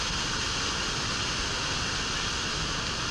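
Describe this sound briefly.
Steady roar of Niagara's Bridal Veil Falls crashing onto the rocks close by, with spray and wind buffeting the microphone.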